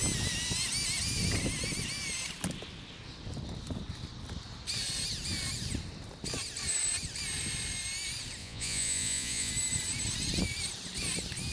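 Milwaukee M18 Fuel cordless chainsaw cutting through a cedar trunk in four bursts, with short breaks between them. Its high electric whine wavers and dips under load.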